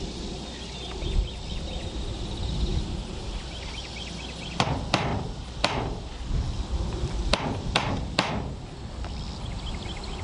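Six hammer blows in two quick sets of three, the sets about three seconds apart, as roofing transition metal is fastened down.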